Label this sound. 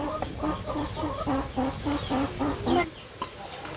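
chicken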